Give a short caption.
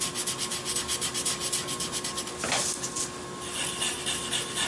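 Black marker rubbing on paper in quick back-and-forth strokes as a small area is coloured in, faint.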